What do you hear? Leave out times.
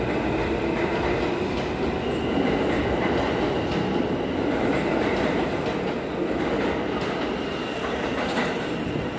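R160 subway train pulling out of the station.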